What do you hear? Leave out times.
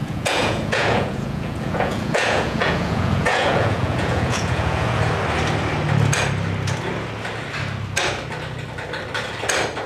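Hammer blows and metal knocks on a rusty corrugated metal roof as its old sheeting is being torn off.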